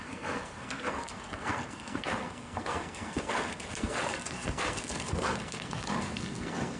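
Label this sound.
horse hooves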